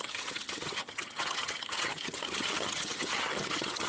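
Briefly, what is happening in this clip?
Foil wrapper of a Kinder Surprise Maxi chocolate egg crinkling as hands pull it open.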